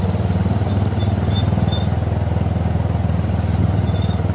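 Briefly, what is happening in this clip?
Motorcycle engine running steadily, an even drone with no revving.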